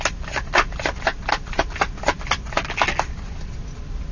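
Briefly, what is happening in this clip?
Tarot card deck being shuffled by hand.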